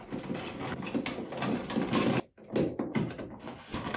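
Stiff electrical wires and plastic wall switches being pushed and folded by hand into a wall box: irregular scraping, rustling and small clicks, with a brief silent gap about halfway.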